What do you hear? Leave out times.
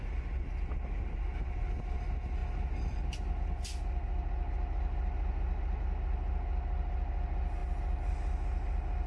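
Diesel-electric locomotive R22 approaching and rolling slowly past, its engine rumble growing steadily louder as it nears.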